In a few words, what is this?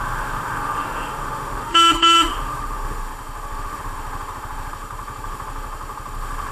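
vehicle horn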